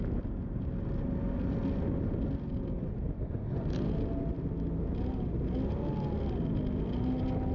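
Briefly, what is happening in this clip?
Jet boat engine running hard at speed, its pitch dipping and climbing several times as the throttle is worked.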